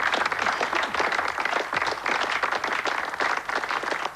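Applause: many people clapping their hands in a dense, steady patter.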